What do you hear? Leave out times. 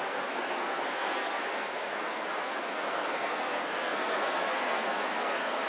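Distant ocean surf along a rocky coast, a steady, even rushing wash with no single wave break standing out.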